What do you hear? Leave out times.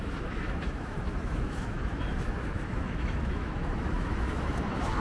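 City street ambience: steady traffic noise, with faint voices of passers-by mixed in.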